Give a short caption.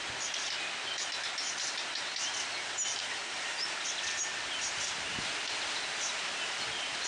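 Small songbirds chirping.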